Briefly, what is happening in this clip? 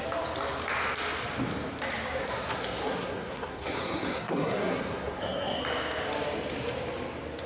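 Basketball arena ambience during a timeout: indistinct voices echoing around a large hall, with scattered short knocks and squeaks.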